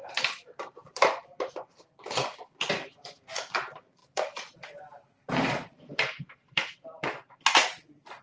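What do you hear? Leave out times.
A trading-card box being unpacked by hand.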